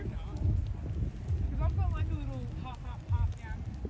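Passers-by chatting as they walk, with footsteps falling unevenly underneath.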